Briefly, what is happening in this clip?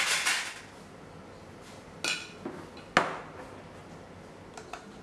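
Glassware handled on a countertop: a clip-top glass jar and a glass bowl clinking and knocking, with two sharp knocks and a couple of short clattering stretches.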